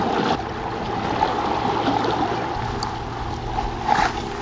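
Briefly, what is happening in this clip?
Fishing kayak under way: water rushing and splashing along the hull, wind on the microphone, and a steady low hum from the kayak's drive.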